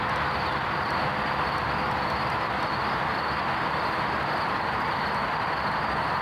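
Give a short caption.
Steady hum of distant road traffic.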